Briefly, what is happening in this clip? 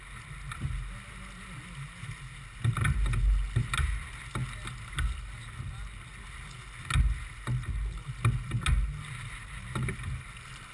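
A J/24 sailboat under sail: wind gusting on the microphone and water rushing past the hull, broken by irregular sharp slaps and knocks as the boat meets the chop.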